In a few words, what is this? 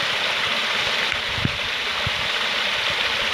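stream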